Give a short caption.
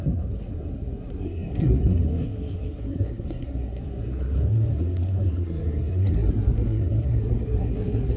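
Low, uneven rumble of a car's engine and tyres heard from inside the cabin while driving slowly on a wet road, with a few faint clicks.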